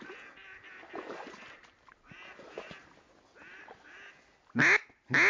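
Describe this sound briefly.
Duck quacking.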